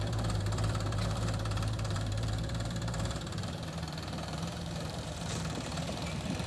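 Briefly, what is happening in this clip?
Sonalika MM 45 tractor's diesel engine running with a steady, knocking note.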